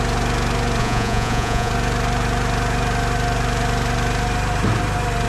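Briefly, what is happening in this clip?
Firewood processor's engine running steadily while the machine works a log on its infeed deck.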